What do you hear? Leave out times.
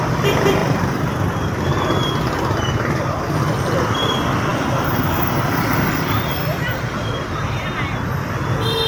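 Busy city street traffic heard while riding through it: a steady wash of engine and road noise.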